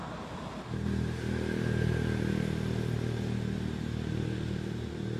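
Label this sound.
vehicle engine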